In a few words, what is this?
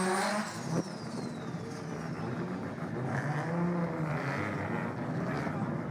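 car engine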